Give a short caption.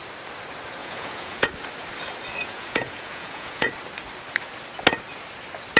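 A large knife chopping raw black chicken pieces on a wooden log chopping block.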